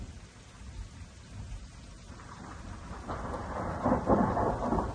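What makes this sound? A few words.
thunder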